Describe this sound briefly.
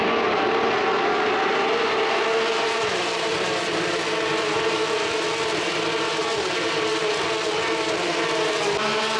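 Formula 3 race cars' V6 engines running at high revs along the circuit, several cars one after another, their engine notes rising and falling as each one passes.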